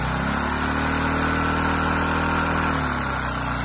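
A LEGO vacuum engine running under load while it turns a Power Functions motor as a generator, with a steady hiss. It revs up about a third of a second in, holds at the higher speed, then drops back about three seconds in.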